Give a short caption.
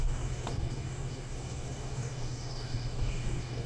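Four-wheeler (ATV) engine idling with a low, steady hum.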